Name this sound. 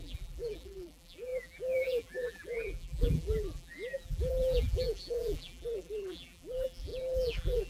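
duck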